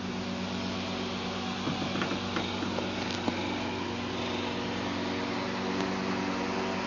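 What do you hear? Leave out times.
Steady electrical hum of running aquarium equipment, a motor-driven filter or pump, over a soft hiss of bubbling water.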